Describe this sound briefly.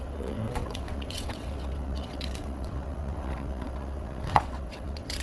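Hockey-card hobby box being opened by hand, with rustling, clicks and a few sharper knocks as the foil card packs are taken out and set down on a table.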